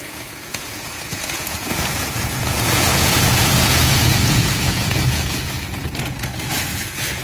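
Granulated sugar poured from a cup onto a plate of crumbled roti: a continuous hiss, loudest in the middle and easing off near the end.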